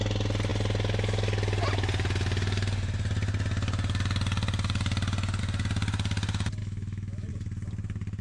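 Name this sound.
ATV engine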